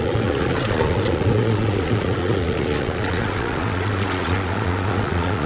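A steady low hum with a constant drone underneath and a few faint ticks.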